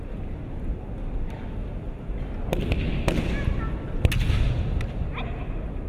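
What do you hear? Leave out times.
Kendo bout.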